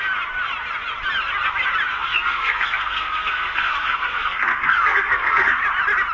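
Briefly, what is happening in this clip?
A large flock of gulls calling together: a dense chorus of many overlapping cries with no break.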